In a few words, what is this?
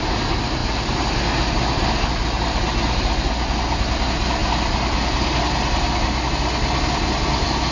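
bus engine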